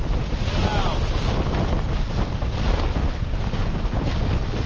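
Strong gusting mountain wind battering a small tent, with heavy wind rumble on the microphone.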